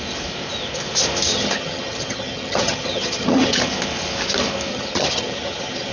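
About half a dozen faint, short knocks and clicks, spread irregularly over a quiet background, the loudest a little past the middle.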